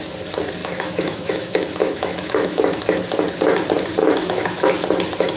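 Spoon stirring thick cake batter in a stainless steel bowl as flour is worked in: a rhythmic run of short strokes, about three a second.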